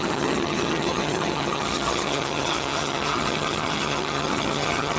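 An engine running steadily, heard as a continuous even rush with no separate strokes or knocks.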